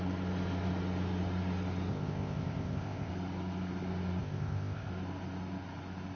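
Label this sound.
combine harvester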